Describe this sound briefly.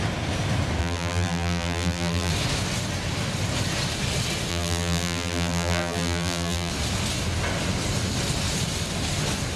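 KiwiRail diesel freight train passing close by.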